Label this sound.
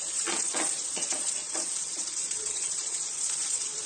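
frying food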